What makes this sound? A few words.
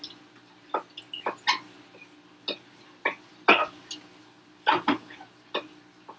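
kitchen utensils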